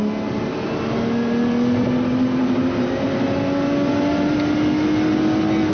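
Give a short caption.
Lotus Exige 430 Cup's supercharged 3.5-litre V6 running under steady load.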